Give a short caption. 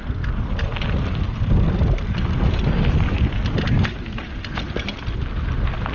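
A mountain bike running down a dirt flow trail: wind buffeting the microphone and the tyres and frame rattling over the ground, with scattered clicks and knocks.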